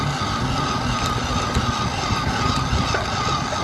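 200-watt friction-drive electric bicycle motor running under load on an uphill climb, its roller driving the tyre: a steady whine over a low rumble.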